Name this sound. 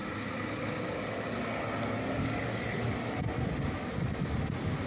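excavator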